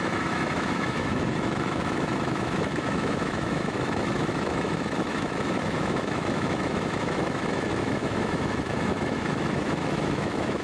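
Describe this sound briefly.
BSA 441 single-cylinder four-stroke motorcycle engine running under way.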